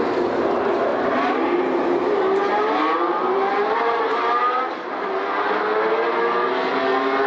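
Vintage Formula One cars' engines at speed, several at once, their notes repeatedly climbing in pitch as they accelerate, with a short dip in loudness a little past halfway.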